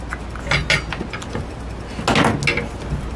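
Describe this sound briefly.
A metal spoon and a felt-tip marker handled on a wooden table.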